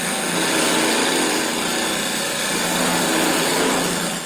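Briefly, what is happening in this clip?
Wood lathe running with its electric motor humming steadily, while a hand turning chisel cuts the spinning wooden spindle. The blade makes a loud scraping cut on the wood in four passes: one short.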